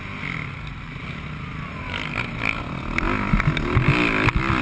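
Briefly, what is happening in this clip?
Motocross dirt bike engine heard from a camera mounted on the bike, revving up and down as it rides the track, with frequent knocks.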